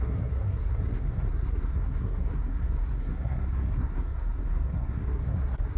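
A boat's engine running steadily under way: a continuous low rumble with a steady hum over it, and an even rushing noise throughout.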